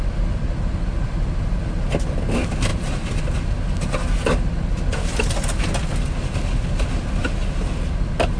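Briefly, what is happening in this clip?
Steady low rumble of a car idling, heard from inside the cabin, with a few faint knocks and clicks scattered through it.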